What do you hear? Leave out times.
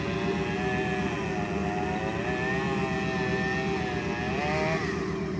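Chainsaw running and revving, its pitch rising and falling, over a steady lower engine drone.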